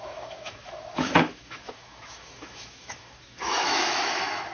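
A person blowing a short puff of air, about a second long, near the end, with a faint tap a little over a second in; the belt sander is not running.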